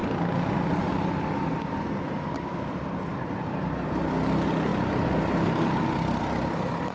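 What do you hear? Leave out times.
Go-kart engines running as karts lap the circuit.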